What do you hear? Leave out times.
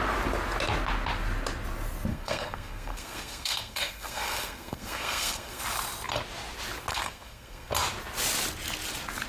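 Hard objects being handled: irregular clinks and knocks, with stretches of rubbing noise between them.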